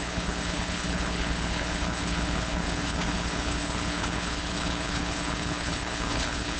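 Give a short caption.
Low, steady electrical mains hum made of several fixed tones, with a few faint ticks scattered through it.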